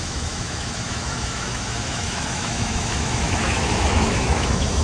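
A motor vehicle's engine rumbling over street noise, growing louder through the second half.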